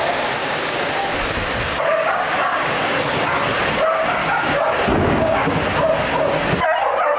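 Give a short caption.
Many dogs barking and yipping without a break.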